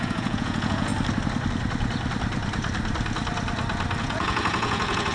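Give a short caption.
Kubota ZT155 single-cylinder diesel of a two-wheel walking tractor, running under load as it pulls a trailer stacked with rice sacks. It makes a fast, steady chugging.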